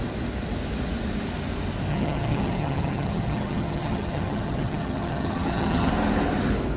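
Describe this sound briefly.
Street traffic.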